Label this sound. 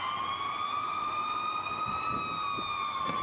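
siren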